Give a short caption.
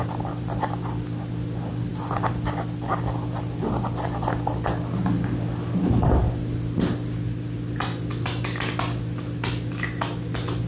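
Soft handling sounds of a paper note card and a Sharpie marker.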